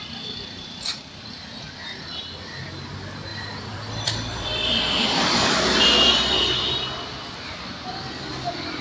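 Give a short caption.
Busy street traffic.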